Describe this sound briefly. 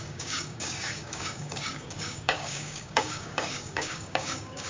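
Wooden spatula stirring fennel and ajwain seeds as they roast in a pan: a run of irregular scraping strokes with the seeds rattling across the pan, the fennel nearly done.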